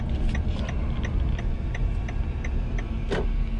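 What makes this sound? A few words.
turn signal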